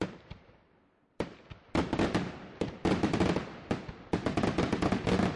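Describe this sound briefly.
Daytime fireworks display.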